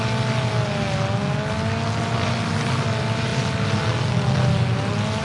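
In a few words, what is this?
car engine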